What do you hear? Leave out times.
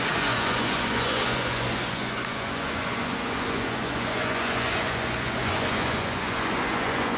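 Street traffic: cars passing on the road one after another, each swelling and fading, over a steady low hum.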